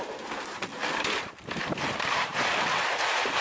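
Large fiberglass sheet being handled and shifted over the floor: irregular rubbing and scraping with one sharp knock about a second in.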